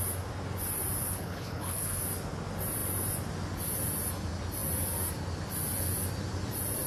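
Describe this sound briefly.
Steady outdoor ambience of distant street traffic, a constant low rumble under an even hiss.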